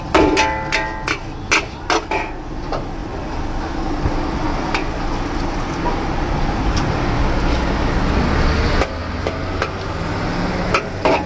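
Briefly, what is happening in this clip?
Metal spatula scraping and clanging against a large iron wok as fried noodles are stir-fried, with sizzling beneath.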